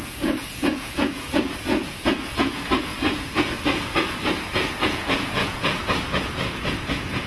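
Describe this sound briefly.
Molli 900 mm narrow-gauge steam locomotive 99 2324-4 pulling away with a train.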